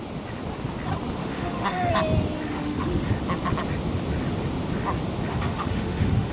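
A small flock of domestic ducks quacking in short, scattered calls over a steady wash of wind and surf noise.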